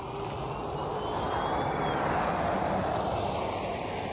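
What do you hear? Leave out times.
Jeep Wrangler Rubicon 4xe driving past.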